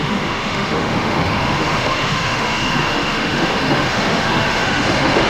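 Steam train headed by an LNWR coal tank engine approaching. Its running noise is a steady rush with no clear exhaust beat, slowly growing louder.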